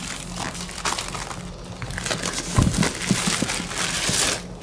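Tablet packaging being crinkled and torn open by hand, with a few soft knocks near the middle. It is loudest towards the end and stops abruptly just before the end.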